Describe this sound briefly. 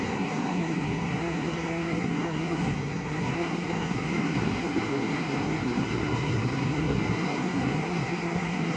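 JCB 3DX backhoe loader's diesel engine running steadily as the backhoe arm digs.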